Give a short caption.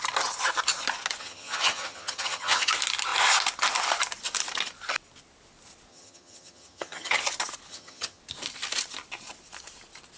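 Plastic packaging and a paper sheet crinkling and rustling as they are handled and opened by hand.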